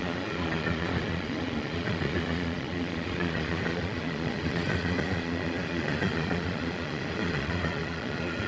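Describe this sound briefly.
Freight train of grain hopper wagons rolling past close by at a steady speed: a continuous loud rumble and clatter of steel wheels on the rails.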